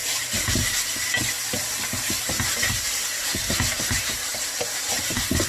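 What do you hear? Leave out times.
Beef strips sizzling in a frying pan as a wooden spatula stirs and scrapes them, with short knocks of the spatula against the pan.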